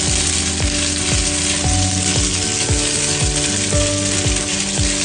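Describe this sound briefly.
Onion, ginger and crabstick pieces sizzling in hot oil in a stainless-steel wok while being stirred with a spatula.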